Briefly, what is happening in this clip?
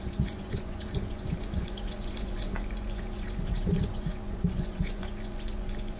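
Electric pet water fountain trickling, its pump humming steadily, while a cat laps from the stream with many irregular soft clicks and small splashes.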